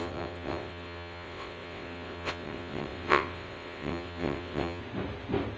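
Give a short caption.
Sardines in tomato sauce simmering in a wok.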